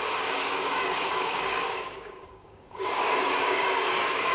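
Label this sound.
hair dryer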